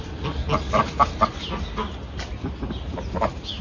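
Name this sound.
duck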